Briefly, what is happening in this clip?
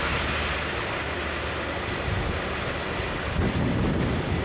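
Narrow-gauge diesel train passing close by and fading away as it recedes, with wind on the microphone.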